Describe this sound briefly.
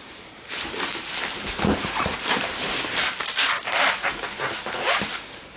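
Bubble wrap and plastic packaging crinkling and rustling in irregular bursts as it is handled, with a few light knocks.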